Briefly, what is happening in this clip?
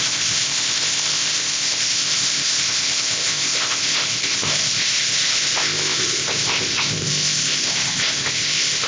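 Fried rice sizzling on a large flat metal pan while a metal spatula scrapes and clicks against the pan as it is stirred.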